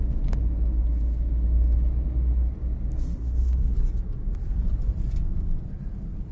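A car driving, heard from inside the cabin: a steady low rumble of engine and road noise, with a few light knocks and rattles.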